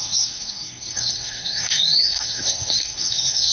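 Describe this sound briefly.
A steady high-pitched insect drone with a few short bird chirps, and several sharp clicks.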